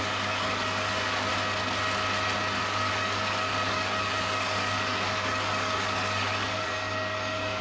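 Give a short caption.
Metal lathe running steadily while a turning tool takes a light skim cut off a small engine part held in a collet chuck.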